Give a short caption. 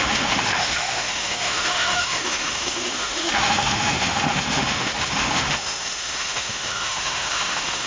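Home-built vertical band saw running and ripping johar timber planks lengthwise, its machine noise steady throughout. The sound swells into fuller, louder stretches several times as the boards are fed through.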